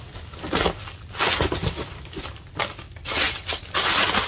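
Bubble wrap and tissue paper crinkling and rustling in irregular bursts as a doll is unpacked from its box, with a longer stretch of rustling about three seconds in.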